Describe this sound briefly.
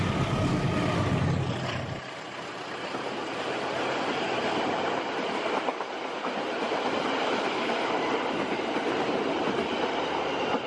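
A locomotive-hauled passenger train passes close on the adjacent track.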